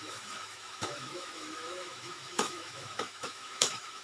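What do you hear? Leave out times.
Handling noises.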